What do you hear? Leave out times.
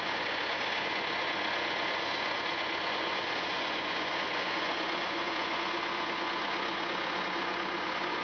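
Diesel engine of a Terex backhoe loader running steadily, a continuous even sound with a faint steady tone over it.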